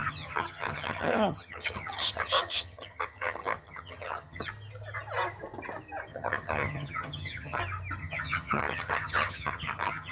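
A flock of ayam kampung super chickens clucking and squabbling as they scramble for fermented bran-and-sago feed, with many quick pecking taps. One loud squawk falls in pitch about half a second in. A steady low hum runs underneath.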